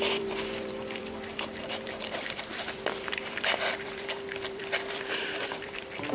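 Cat eating wet food from a foil tray: quick, irregular wet chewing and smacking clicks, with one sharper click about two and a half seconds in.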